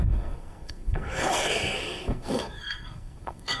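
A person breathing out hard and noisily, with a long breathy rush about a second in: a reaction to the burn of an extremely hot vindaloo. Faint clicks of cutlery on a plate.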